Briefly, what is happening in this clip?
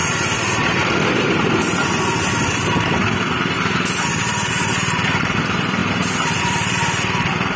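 Small petrol engine on a twin-gun cold-paint road-marking machine running steadily while the machine is pushed along spraying a line.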